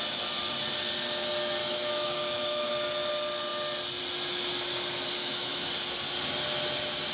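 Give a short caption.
CNC router spindle cutting grooves into a wooden sheet, with its dust extraction running: a loud, steady high whine over a lower hum.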